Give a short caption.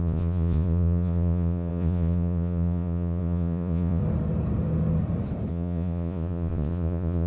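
Isuzu Erga city bus under way, heard from inside the passenger cabin: steady engine and road running noise.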